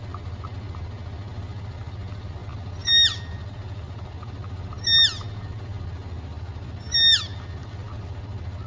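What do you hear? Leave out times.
Elk calling in distress during a bear attack on a calf.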